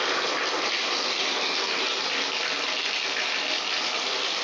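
Water running steadily from a newly installed bathtub spout into the tub, the faucet being tried out after installation.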